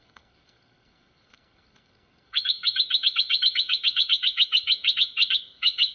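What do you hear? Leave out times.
Stripe-throated bulbul singing.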